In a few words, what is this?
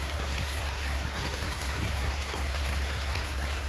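rain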